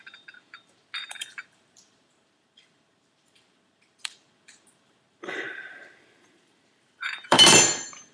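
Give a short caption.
Metal hand tools and turbocharger parts clinking and tapping as the compressor wheel is fitted to the turbo's centre section.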